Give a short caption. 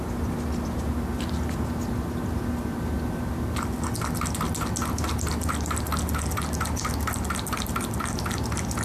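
Opossum lapping yogurt.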